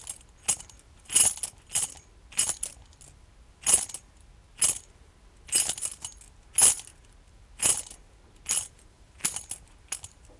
Keys rustling sounds.